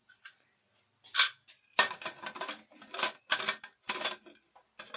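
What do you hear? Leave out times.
Metal clanking of an aluminium pressure cooker: a few separate knocks.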